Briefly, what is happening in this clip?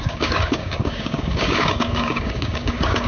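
Kick scooter wheels rolling over a concrete sidewalk: a rough rumble broken by irregular clacks as the small hard wheels cross the joints between the slabs.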